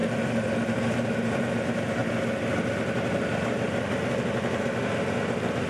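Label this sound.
car engine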